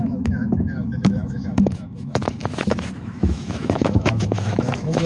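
Irregular sharp metallic clicks and knocks, coming thicker and faster in the second half, from hands and tools working among the parts in a car's engine bay.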